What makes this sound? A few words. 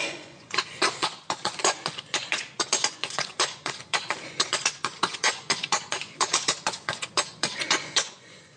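tap shoes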